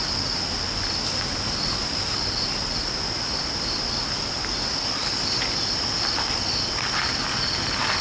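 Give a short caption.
Crickets chirping in a steady high chorus.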